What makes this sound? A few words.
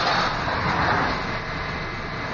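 subway train doors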